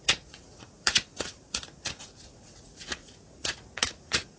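A deck of oracle cards being shuffled by hand: a run of short, irregular card snaps, about three a second.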